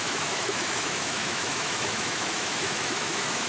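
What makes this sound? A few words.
stream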